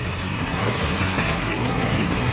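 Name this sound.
car engine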